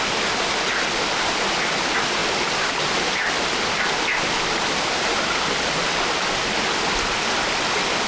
levada leading north from Funchal - frogs 2
another take on the omnipresent, croaking frogs during the levada walk towards Monte. stream flow going in a very intricate way.